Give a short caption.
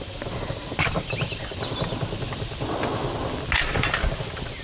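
Seneca Dragon Claw .50 caliber PCP air rifle being cocked and reloaded between shots: a string of separate sharp clicks and clacks.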